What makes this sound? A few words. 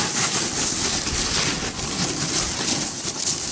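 snowboard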